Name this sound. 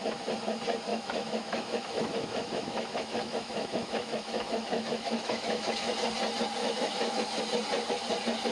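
steam locomotive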